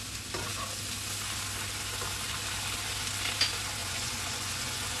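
Vegetables and fish balls sizzling steadily in hot oil in a non-stick pan, with a few light clicks of a plastic spatula in the pan.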